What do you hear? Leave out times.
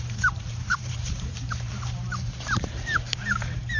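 Three-week-old Labrador retriever puppies whimpering.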